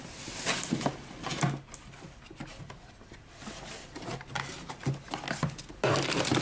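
Clear plastic packaging bags crinkling and rustling in the hands as toy parts are unpacked, with light clicks of hard plastic pieces. The crinkling gets louder and denser about five and a half seconds in.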